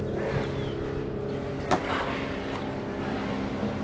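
An engine hum running steadily at an even pitch, with a single sharp click about two seconds in.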